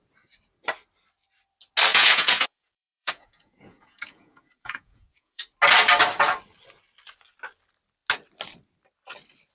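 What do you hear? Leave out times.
Dry river canes from a pergola cracking and clattering down onto stone paving as the sunshade is pulled apart.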